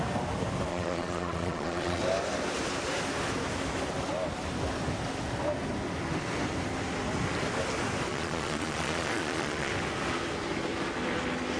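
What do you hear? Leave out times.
Steady drone of racing powerboat engines mixed with a low-flying light helicopter overhead, under heavy wind noise on the microphone and the wash of the sea.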